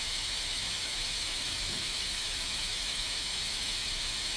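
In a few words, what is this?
white noise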